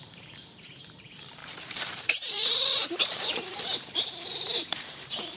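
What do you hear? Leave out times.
Young macaque squealing.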